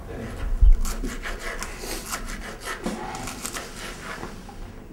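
A knife slicing vegetables on a cutting board: a run of short, irregular scraping cuts, several a second. About half a second in there is a dull thump.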